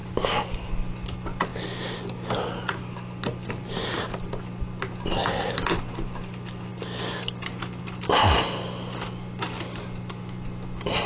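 Clicks, taps and rustles of tools and parts being handled and put down, over a steady low hum from the hot-air rework station's fan, left running to cool down. One louder thump about eight and a half seconds in.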